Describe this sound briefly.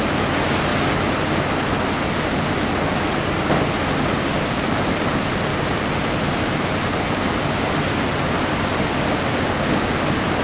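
Steady hiss of room tone in a hushed hall during a minute's silence.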